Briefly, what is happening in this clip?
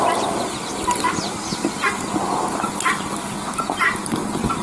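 Chickens clucking.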